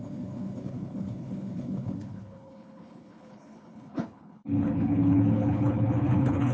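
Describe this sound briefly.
Stock 5.7 L (350) Chevy small-block V8 of a 1999 C2500 with a single 3-inch Thrush welded muffler.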